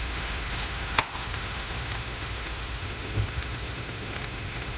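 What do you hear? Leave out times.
Ground meat frying and browning in a pan.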